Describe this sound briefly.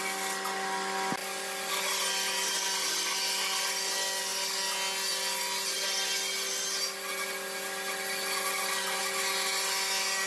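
Bandsaw running with a steady hum while its blade cuts a curve through a thick wooden slab, the hiss of the cut swelling and fading as the wood is fed and turned.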